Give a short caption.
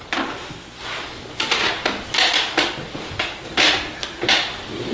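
Knife and fork scraping and clinking against a china plate in irregular short strokes, a few of them longer scrapes.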